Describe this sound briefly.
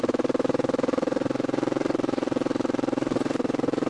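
Motorcycle engine running loud and steady while riding along a rough dirt lane.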